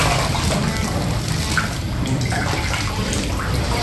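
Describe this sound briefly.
A crowd of catfish feeding at the water surface on floating pellets, churning the water in a continuous run of small, irregular splashes.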